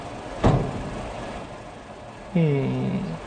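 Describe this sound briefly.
Steady hum of room noise in a lecture room.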